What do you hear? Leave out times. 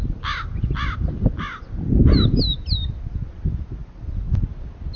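Wild birds calling.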